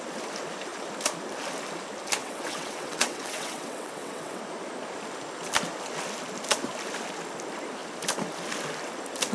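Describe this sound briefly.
A flowing river rushes steadily. Over it come many short, sharp splashes and slaps of water from a person wading through it and driving a bamboo pole through the surface.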